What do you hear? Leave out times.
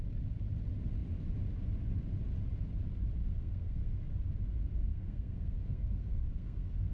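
Car driving in the rain: a steady low road rumble with a fainter hiss above it, unbroken throughout.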